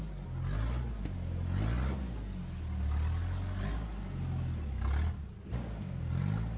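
Modified Toyota Hilux rock crawler's engine working at low revs, the revs rising and falling repeatedly as the truck is walked over rocks.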